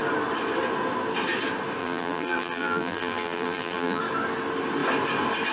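Light metallic clinks and rattles of plain fencing wire and a chain being handled by gloved hands, coming in a few small clusters about a second or two apart.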